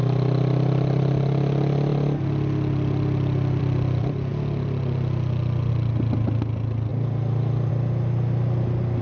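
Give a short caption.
2022 Honda CB500X's 471 cc parallel-twin engine and exhaust running under throttle, rising in pitch and dropping back several times as it shifts up through the gears.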